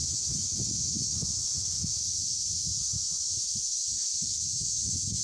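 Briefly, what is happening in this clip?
Steady shrill buzz of a cicada chorus, with wind gusting on the microphone.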